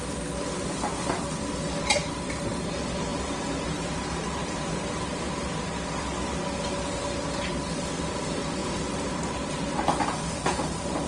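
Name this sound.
frying food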